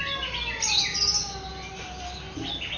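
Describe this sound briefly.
Young oriental magpie-robin (kacer) learning to sing.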